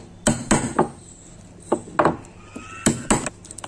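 A wood chisel driven into a wooden wheel by sharp blows on its handle: about five strikes, two quick pairs with a single blow between.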